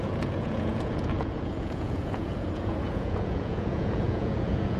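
An Isuzu MU-X towing a boat on a trailer rolling past: steady engine and tyre noise on asphalt, with a few light clicks from the rig.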